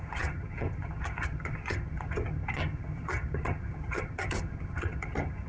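Tarot cards being handled and laid down on a table: a string of soft, irregular clicks and taps, over a steady low hum.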